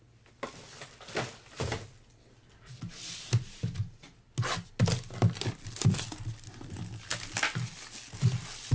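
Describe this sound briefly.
Hands opening a sealed trading-card box: wrapping tearing and crinkling in several stretches, mixed with irregular knocks and thunks of the cardboard boxes being handled on the table.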